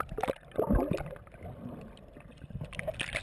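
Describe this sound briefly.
Seawater splashing, sloshing and gurgling around a GoPro action camera as it dips under the surface and comes back up, in irregular bursts.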